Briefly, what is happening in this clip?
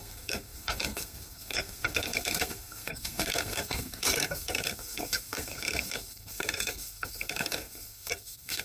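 Wooden spatula scraping and knocking against a non-stick wok while stir-frying egg fried rice.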